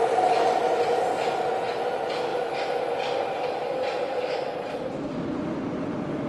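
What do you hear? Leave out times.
Type 81-717/714 metro train pulling out of a station: a traction-motor whine with rhythmic clicking of the wheels.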